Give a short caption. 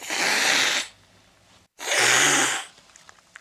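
Domestic cat meowing.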